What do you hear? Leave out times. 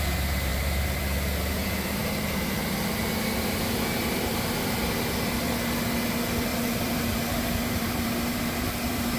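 2006 GM/Chevrolet 6.0L Vortec V8 truck engine running.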